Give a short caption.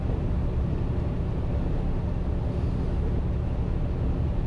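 Steady engine and road noise inside a truck cab cruising at highway speed: a constant low drone with an even engine hum beneath it.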